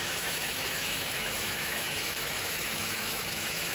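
Chicken pieces sizzling in teriyaki sauce in a nonstick frying pan, a steady hiss as the sauce cooks down and soaks into the meat.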